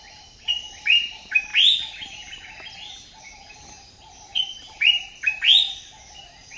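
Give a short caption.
Birds chirping.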